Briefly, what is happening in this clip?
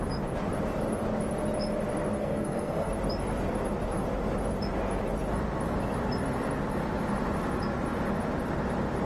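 A vintage bus's engine and drivetrain running steadily under way, heard from inside the bus, with road and tyre noise from a wet road.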